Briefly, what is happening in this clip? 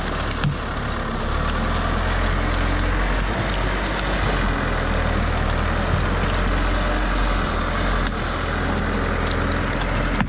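Timberjack 240C skidder's diesel engine running steadily.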